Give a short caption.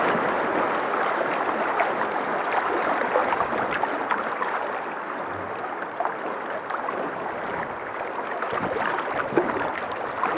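Rushing, splashing water of a shallow river rapid running past a paddled canoe's hull.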